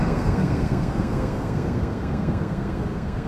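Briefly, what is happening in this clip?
Wind rushing over the microphone of a moving motorcycle, with engine and road noise, in a steady continuous rumble.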